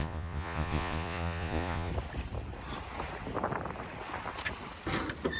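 Wind blowing on the microphone over water washing along a sailboat's hull under way. A man's voice begins near the end.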